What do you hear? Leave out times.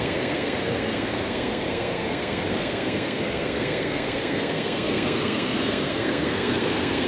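Waterfall's steady rushing roar of falling water, constant and unbroken.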